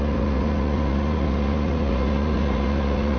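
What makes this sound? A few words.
tractor engine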